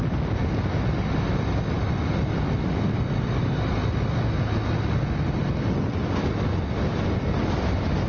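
Bajaj Boxer 100cc single-cylinder motorcycle engine running steadily at cruising speed through its stock exhaust, with wind noise on the microphone.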